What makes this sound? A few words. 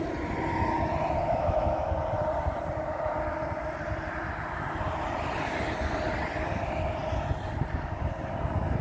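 engine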